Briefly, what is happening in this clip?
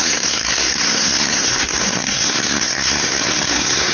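Stick-welding arc on galvanized steel Unistrut: the arc is struck with a few short sputters.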